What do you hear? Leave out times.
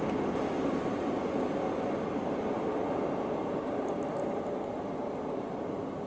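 An MTR Island Line train running through the underground station without stopping, behind the platform screen doors.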